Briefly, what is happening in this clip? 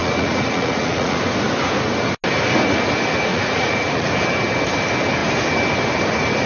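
A circular-saw sawmill line running.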